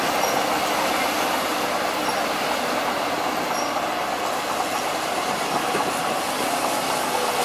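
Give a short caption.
Komatsu crawler bulldozer and hydraulic excavators working: diesel engines running steadily under the clank and short squeaks of steel crawler tracks.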